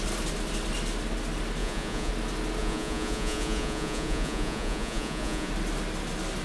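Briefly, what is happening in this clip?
Interior noise of a Scania K230UB city bus under way: its Scania DC9 five-cylinder diesel runs steadily with a low rumble and a steady hum, and a few short rattles.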